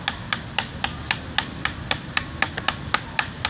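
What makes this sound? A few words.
water, knife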